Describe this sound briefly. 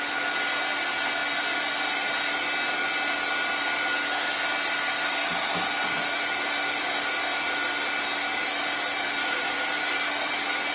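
Handheld craft heat gun running steadily, blowing hot air over a decoupaged shell to dry the Mod Podge.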